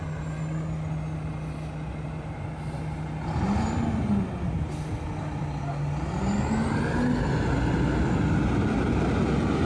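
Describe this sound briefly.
Diesel engine of a Mack Granite rear-loader garbage truck idling while a yard-waste cart is banged against the cart tipper.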